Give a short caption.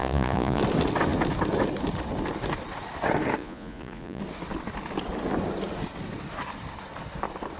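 Wind buffeting an action camera's microphone during a fast electric-mountain-bike descent, mixed with the tyres and bike rattling over rough ground.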